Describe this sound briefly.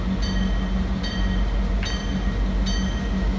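Diesel locomotive approaching slowly.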